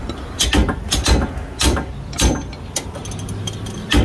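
Ratchet wrench clicking in slow, slightly uneven strokes, roughly two clicks a second, while the Charger's brake caliper bracket bolts are tightened.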